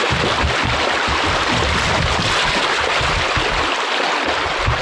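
Shallow river water rushing steadily over rocks around the canoe, with scattered low thumps and a couple of short knocks.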